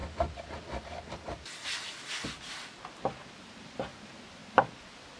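A knife chopping through rolled fresh pasta dough, with several sharp knocks about three-quarters of a second apart, the last the loudest. A short hiss comes just before them.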